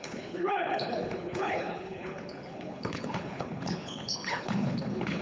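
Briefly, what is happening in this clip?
A basketball bouncing on a hardwood gym floor, with scattered voices calling out, all echoing in a large hall.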